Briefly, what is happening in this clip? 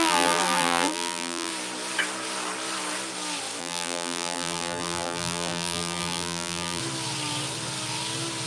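Six-inch dual-action orbital sander with an interface pad, starting up and sanding the paint on a motorcycle gas tank. It comes in loud with a whine whose pitch dips and wavers.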